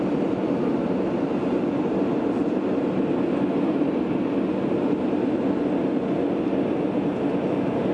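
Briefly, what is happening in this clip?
Steady cabin noise inside a McDonnell Douglas MD-88 airliner climbing after takeoff: the drone of its rear-mounted Pratt & Whitney JT8D turbofans mixed with rushing air. A steady low hum sits under it.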